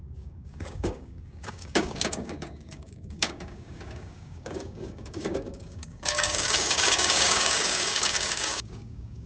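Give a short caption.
Metal clanking and rattling as a stainless-steel camping stove and its chimney pipe are handled and fitted together, with a few sharp knocks.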